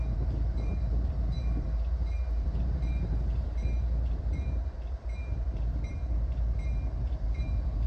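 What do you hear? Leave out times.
CSX diesel-electric locomotives rolling slowly past with a steady, heavy engine rumble.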